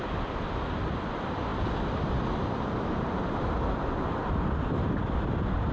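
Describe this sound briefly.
Small waves breaking and washing up a sandy beach, with wind buffeting the microphone in a low rumble that rises and falls.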